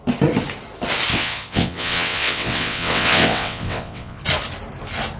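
A lid pressed onto a stainless steel canister with a couple of knocks, then a cardboard box and foil-wrapped tea sachets being handled, rustling and crinkling for a few seconds.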